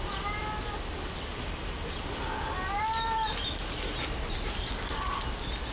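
A cat meowing about four times, the loudest and longest meow about three seconds in. A sharp click near the end.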